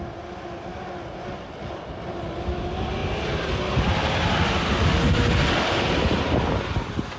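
Mahindra Roxor turbo-diesel off-roader driving past, engine running with tyres on a dirt track; it grows louder to a peak about five and a half seconds in as it passes close, then starts to fade as it pulls away.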